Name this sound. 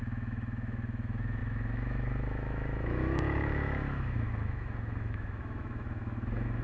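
ATV engine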